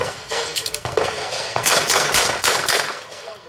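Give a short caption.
Handgun fired in a practical pistol stage: about a dozen sharp shots, a few spaced singly and in pairs.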